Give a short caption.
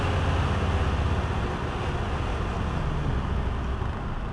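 Alfa Romeo GTV6's 2.5-litre Busso V6 heard from inside the cabin, pulling up through the gears. The engine note climbs several times and drops back at each gear change, over steady road noise.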